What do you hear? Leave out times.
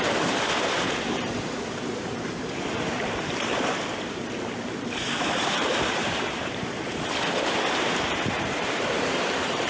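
Small waves breaking and washing up a sandy beach.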